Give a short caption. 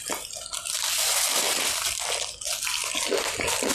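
A paper napkin crinkling around a crispy breaded cutlet, with crunching bites into the breading and chewing.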